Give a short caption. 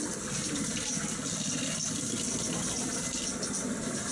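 Kamov Ka-32 coaxial-rotor firefighting helicopter flying low, heard as a steady, faint rushing rotor noise with a few brief clicks.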